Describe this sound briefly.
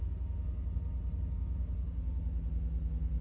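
1990 Lexus LS400's 1UZ-FE 4.0-litre V8 running through a custom exhaust with a Flowmaster Super 10 muffler and two Flowtech Terminator mufflers.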